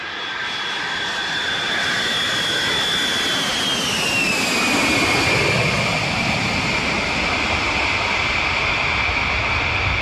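Four-engine jet airliner, a Boeing 707, passing on takeoff: a building jet noise with a high whine that drops in pitch about three and a half to four and a half seconds in as the plane goes by, then holds at the lower pitch.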